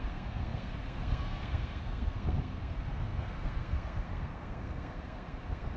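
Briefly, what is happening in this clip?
Wind buffeting the microphone in a steady, gusting low rumble, over the wash of ocean surf.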